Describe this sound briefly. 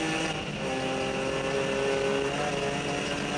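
BMW E46 M3 race car's engine heard from inside the cockpit, hard on the throttle: its pitch climbs through each gear and drops back at every upshift.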